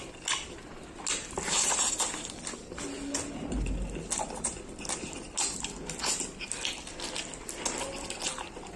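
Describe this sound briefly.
Close-miked mouth sounds of eating rice and chicken curry by hand: chewing with many short, wet lip smacks and mouth clicks, a few of them louder.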